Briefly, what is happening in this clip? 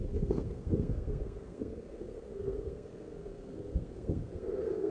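Low wind rumble on the microphone, with a few faint knocks.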